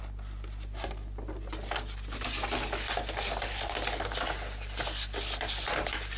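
Folded paper CD booklet being opened out and handled: crisp paper crackles and rustles, beginning about one and a half seconds in and going on in quick irregular runs, over a steady low hum.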